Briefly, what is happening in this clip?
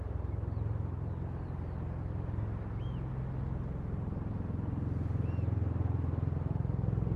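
Oystercatchers calling.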